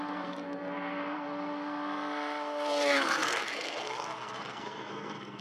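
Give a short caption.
Race car engine at speed growing louder as it approaches.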